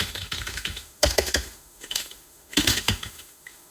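Computer keyboard typing in three short bursts of keystrokes.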